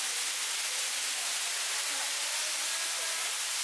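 Steady rushing of falling water, with faint voices of people in the background.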